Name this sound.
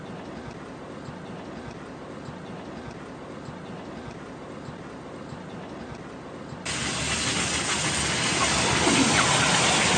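boiling water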